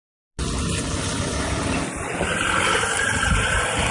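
Steady outdoor background noise with irregular low rumbling from wind on the microphone, starting about half a second in.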